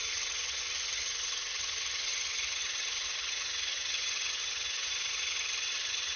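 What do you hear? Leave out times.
A cordless drill clamped in a vise spins a metal washer blank while a cordless angle grinder with a coarse-grit fibre disc grinds its edge round.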